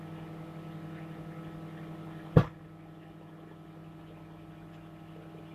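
Microwave oven running with a steady hum, heating an oxygen absorber packet. About two seconds in comes one sharp pop as the packet starts to pop under the heat.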